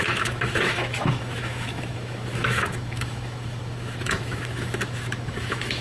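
Sheets of paper rustling and crinkling as they are handled and shuffled, in short bursts: loudest right at the start, then again about two and a half seconds in and a few times after, over a faint steady low hum.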